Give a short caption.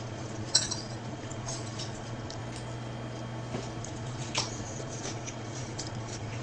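Metal fork clinking and scraping against a ceramic salad bowl while eating: a scattered handful of short, sharp clinks over a steady low hum.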